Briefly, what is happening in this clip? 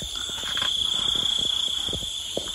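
Night insects chirring in a steady, high-pitched drone, with faint scattered ticks and rustles.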